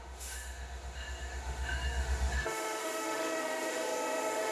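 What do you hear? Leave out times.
Norfolk Southern diesel freight locomotives passing: the first locomotive's horn falls in pitch as it goes by.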